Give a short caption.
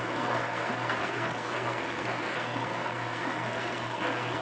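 Oxyacetylene torch flame hissing steadily while it heats a cracked cast-iron tailstock casting for a brazed repair, with a low steady hum underneath.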